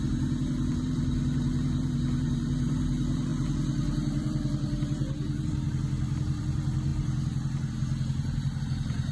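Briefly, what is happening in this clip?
A Honda Civic EG's four-cylinder VTEC engine being started.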